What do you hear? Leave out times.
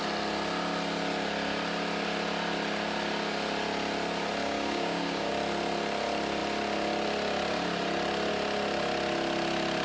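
NLB Spin Jet, a 40,000 psi ultra-high-pressure rotating water jet, running steadily across the floor.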